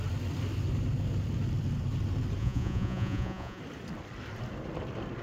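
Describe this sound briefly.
Personal watercraft engines running at speed across choppy water, a steady low drone with wind buffeting the microphone and water rushing.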